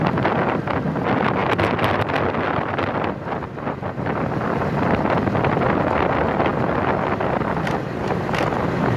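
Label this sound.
motorbike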